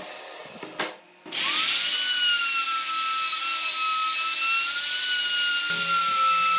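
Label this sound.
trim router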